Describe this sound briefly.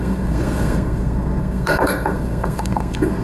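A few small metallic clinks and knocks, scattered.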